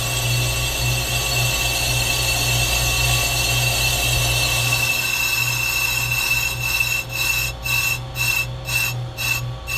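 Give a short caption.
Hunter bench brake lathe turning a hubless brake drum while the cutting bit takes a cut: a steady motor hum under a scraping hiss with a high ringing tone.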